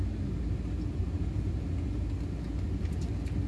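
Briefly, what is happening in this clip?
Steady low rumble of a car idling, heard from inside the cabin.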